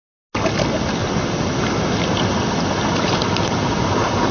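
Kayak on a calm river: a steady hiss of water and air starting about half a second in, with a few faint drips and light knocks and one sharper click late on.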